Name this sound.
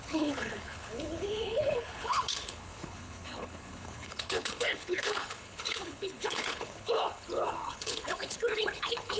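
scooter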